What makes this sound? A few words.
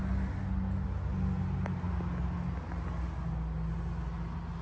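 machine rumble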